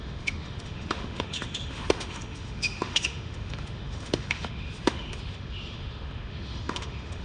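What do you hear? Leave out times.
Tennis balls being struck by rackets and bouncing on the court during play.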